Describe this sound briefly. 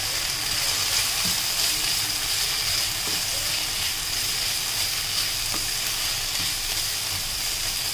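Sliced green capsicum and shredded cabbage sizzling in hot oil in a non-stick pan, a wooden spatula stirring and scraping with small scattered clicks.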